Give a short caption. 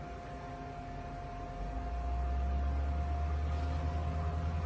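Pilot boat's engine running steadily as it holds alongside a ship's hull.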